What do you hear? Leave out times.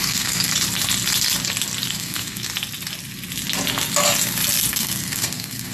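Pork belly chunks searing in hot oil in a cast-iron skillet, with a steady sizzle.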